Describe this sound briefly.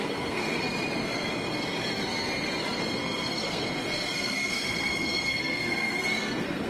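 JR West 283 series tilting electric express train running into the station and slowing to a stop, with a steady rumble of wheels on rail.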